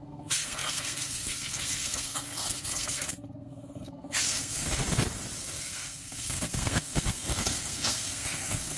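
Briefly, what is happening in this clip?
Compressed air hissing from an air blow gun, used to blow the dirt out of a diesel fuel injection pump and its gear. It comes in long blasts that stop and start several times, with a steady hum underneath that is heard in the pauses.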